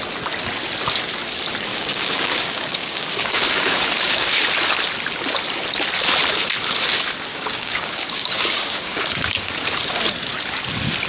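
Lake water lapping at the shore, a hiss that swells and eases in waves, with a few light clicks and knocks near the end.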